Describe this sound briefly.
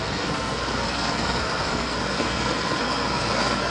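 Case IH MX210 Magnum tractor's six-cylinder diesel engine running steadily as the tractor drives around.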